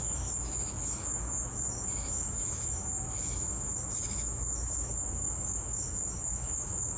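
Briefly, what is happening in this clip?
Crickets chirping in a continuous high, evenly pulsing trill, over a steady low rumble.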